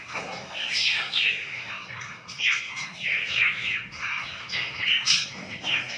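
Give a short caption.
Budgie chattering in a fast stream of short chirps and squawks, in bouts broken by brief lulls.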